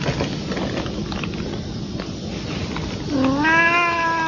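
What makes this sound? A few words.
cat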